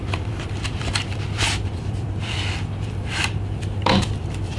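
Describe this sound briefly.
Small cardboard box being opened by hand and a foam-packed screen assembly slid out of it: scattered light scrapes, rustles and taps.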